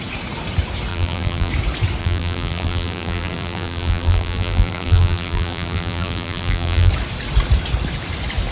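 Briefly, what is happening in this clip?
Water from a road snow-melting sprinkler system running and trickling over wet asphalt: a steady, faint splashing hiss, with occasional low thumps.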